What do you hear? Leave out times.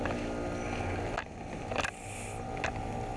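A 2.5-ton Ruud Achiever RP14 heat pump's outdoor unit running just after a defrost cycle, its condenser fan blowing off steam from the melted frost, with a steady hum of several tones. A few sharp knocks and short hissing bursts are heard over it.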